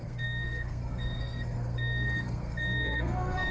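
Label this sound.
traverser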